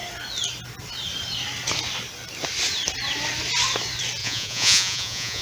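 Free-range chickens calling faintly, a scatter of short, high chirping notes and soft clucks, with a few light clicks.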